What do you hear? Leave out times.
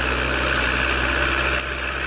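Fiatagri 80-90 tractor's diesel engine running steadily under load while pulling an Alpego KD5 subsoiler through the ground.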